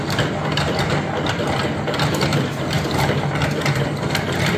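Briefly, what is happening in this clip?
Small electric motors and plastic gear trains of Faller model fairground rides running.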